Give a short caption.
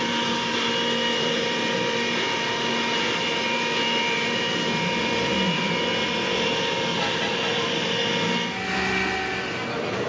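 Flour mill machinery running with a steady, droning hum while ground flour pours into a sack.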